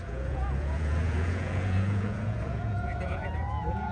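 Low engine rumble of a motor vehicle going by, swelling about half a second in and easing off after the middle, under a crowd's scattered chatter.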